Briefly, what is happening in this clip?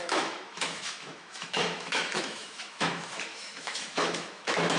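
Playing cards being passed and set down on a tabletop in quick succession.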